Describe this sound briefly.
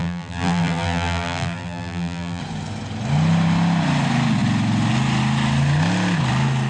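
Monster truck engine revving hard and dropping back again and again as the truck runs the course.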